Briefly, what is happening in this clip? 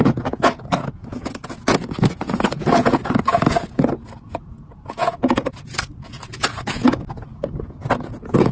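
Hands handling plastic storage containers, lids and packets: irregular clicks, taps and plastic rustling, with short pauses between.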